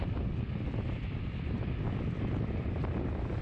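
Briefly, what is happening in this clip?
Steady wind buffeting the microphone of a handlebar-mounted action camera on a moving mountain bike, a dense low rumble.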